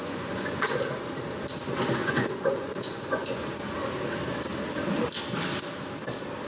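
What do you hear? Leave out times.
Tap shoes lightly tapping and scuffing on a wooden dance board: many soft, irregular clicks over a steady hiss.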